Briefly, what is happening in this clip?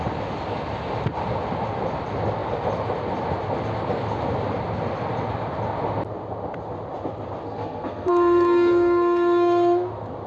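Passenger train running with steady wheel-and-rail noise.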